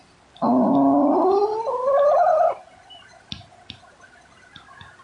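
Broody hen growling on her nest: one drawn-out call that rises in pitch and lasts about two seconds, the warning of a hen guarding the eggs beneath her.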